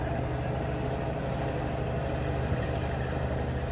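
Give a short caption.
Steady low hum of the Carnival Splendor cruise ship's machinery, with an even rushing noise of wind and water over it.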